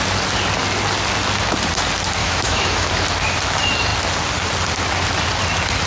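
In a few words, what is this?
rain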